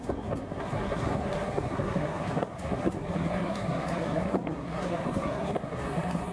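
Steady low engine hum of a ship, heard from on board, with wind buffeting the microphone.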